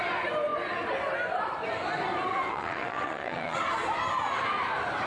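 Small crowd of children and adults chattering and calling out at once, many voices overlapping, echoing in a gymnasium.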